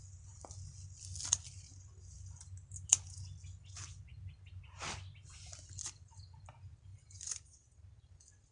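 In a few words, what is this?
scissors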